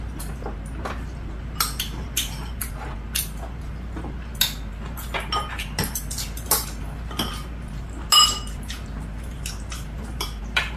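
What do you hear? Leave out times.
Metal chopsticks and spoons clinking and tapping against ceramic rice bowls while two people eat. The strikes are scattered and irregular.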